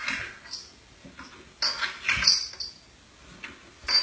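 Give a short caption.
A cat's body scuffing and bumping down bare wooden stair treads as it slides a step at a time.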